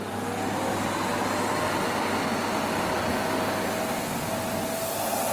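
Vacuum cleaner's motor spinning up with a rising whine over the first second, then running steadily as its hose nozzle sucks a woman's hair through a hair tie to make a ponytail. About five seconds in the sound gets a little louder and brighter.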